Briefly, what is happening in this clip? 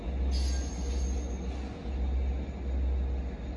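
EMD DE30AC diesel locomotives and an inspection car crossing a steel viaduct.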